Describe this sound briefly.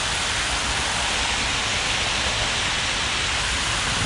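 Water pouring over a concrete spillway: a steady, even rushing hiss.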